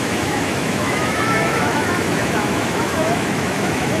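Steady rush of falling water, with faint voices in the background.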